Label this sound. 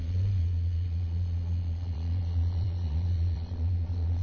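engine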